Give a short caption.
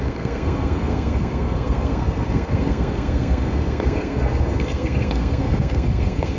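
Tennis balls struck by racquets: a few sharp knocks over a steady low rumble.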